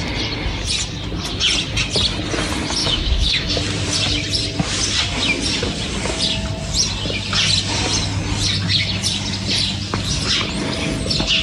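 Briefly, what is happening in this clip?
Small birds chirping, many short, sharp calls repeated throughout.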